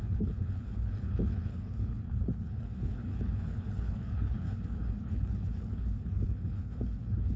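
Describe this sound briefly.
Strong gusty hurricane-squall wind buffeting the microphone.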